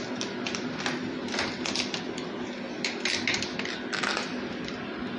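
Scattered light clicks and crinkles from hands handling the plastic-wrapped glass lid of a Haier top-load washing machine as it is lifted open.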